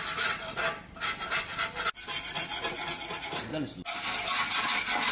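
Hand paint scrapers scraping flaking yellow paint off a McCulloch lawn mower deck in rapid, repeated rasping strokes, breaking off briefly twice.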